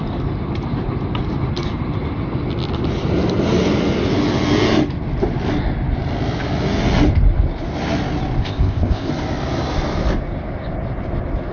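Truck-mounted water-well drilling rig running hard, its engine and hydraulics going steadily, with scattered metallic knocks. Loud hissing rushes come in three bursts from about three and a half seconds in.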